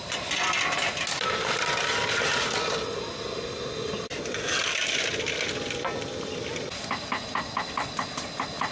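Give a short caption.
Knife chopping on a wooden cutting board in runs of sharp strokes.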